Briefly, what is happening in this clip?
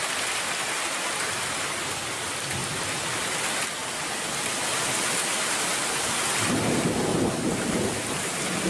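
Heavy rain pouring steadily during a thunderstorm.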